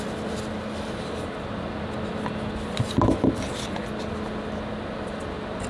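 Hands handling a vinyl Funko Pop figure on a desk mat: a quick cluster of three or four light knocks and rubs about two and a half seconds in, over a steady low hum.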